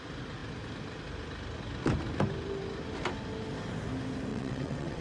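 Mercedes-Benz V-Class sliding side door being opened: a sharp latch clack just under two seconds in, a second click right after it, and a lighter click about a second later as the door slides back.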